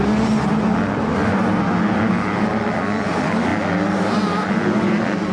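A pack of 85cc two-stroke motocross bikes racing together, their engines revving at once in a dense, steady drone with no single bike standing out.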